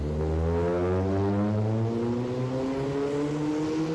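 Car engine accelerating in one long pull, its note rising steadily in pitch; loud.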